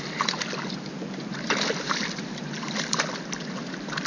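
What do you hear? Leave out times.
Water splashing and sloshing around a fishing kayak as a hooked fish thrashes at the surface and the boat is repositioned.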